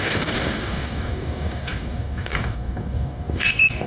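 Handheld infrared thermometer being triggered: a click and a short high beep about three and a half seconds in, followed by a second click, after faint handling rustles.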